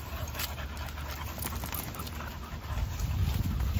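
Dogs panting heavily while playing, over a steady low rumble.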